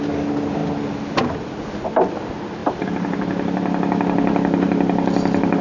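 A vehicle engine running with a fast, even pulsing that slowly grows louder through the second half. Before it come a steady hum and a few sharp clicks.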